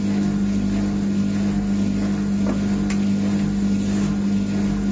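Beko dishwasher's drain pump running with a steady hum, pumping out any water left inside at the start of a wash cycle.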